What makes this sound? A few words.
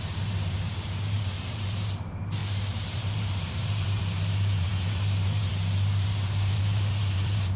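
spray gun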